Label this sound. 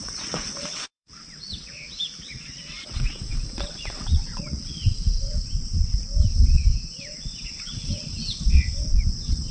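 insects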